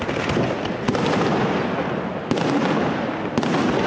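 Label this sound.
fireworks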